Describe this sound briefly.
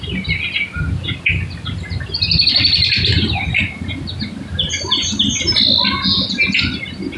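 Several songbirds chirping and singing in short, overlapping calls.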